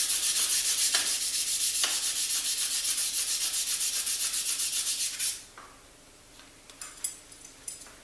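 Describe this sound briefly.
Sandpaper rubbed by hand over a heat-treated san mai knife blade in quick back-and-forth strokes, taking the blackness off the steel's surface.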